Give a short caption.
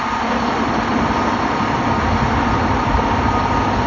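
Wind buffeting the microphone over a steady low hum.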